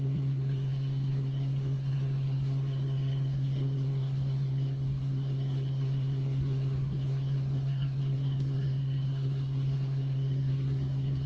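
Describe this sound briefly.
Helicopter in flight: a loud, steady low drone with a thin high whine that wavers slightly in pitch.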